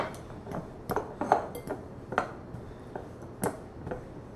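A metal utensil stirring and pressing a thick chocolate crust dough in a glass mixing bowl, with irregular clinks against the glass, two or three a second.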